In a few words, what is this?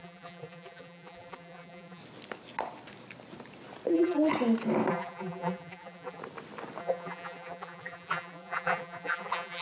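clicker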